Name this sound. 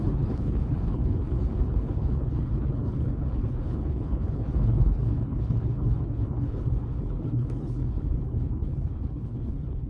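car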